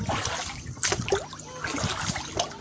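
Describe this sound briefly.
Floodwater trickling and sloshing.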